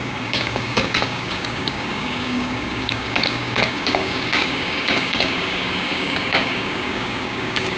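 Laptop keyboard being typed on: scattered, irregular keystrokes with short pauses between them, one sharper click about two-thirds of the way in.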